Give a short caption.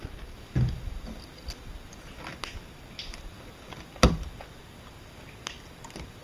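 Footsteps of rubber boots on dirt ground.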